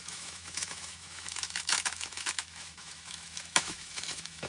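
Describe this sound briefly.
Bubble wrap and packaging being handled and unwrapped.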